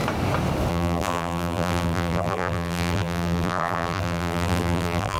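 Kitchen utensil clatter: several light clinks and knocks of metal utensils and the steamer pot's metal lid, over a steady low rumble from the stove and steamer.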